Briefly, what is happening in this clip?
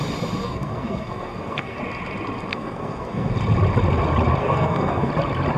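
Scuba diver breathing through a regulator, heard underwater.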